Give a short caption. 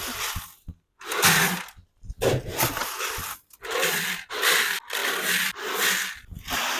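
White plastic feed buckets being handled: repeated rustling and scraping, with short pauses between.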